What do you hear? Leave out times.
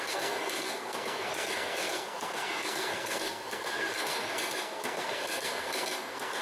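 Passenger coaches of a long-distance train passing at speed.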